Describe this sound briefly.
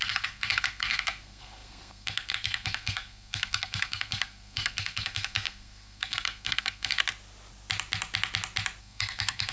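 Typing on an Epomaker Tide75 mechanical keyboard with Lemon switches, in short bursts of rapid keystrokes separated by brief pauses.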